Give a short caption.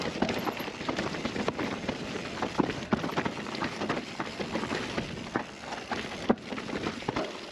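Mountain bike riding down a rough, rocky trail: steady tyre noise on dirt and stone with frequent knocks and rattles from the bike over rocks and roots.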